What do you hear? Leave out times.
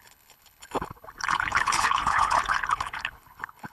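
A scuba diver breathing through a regulator underwater.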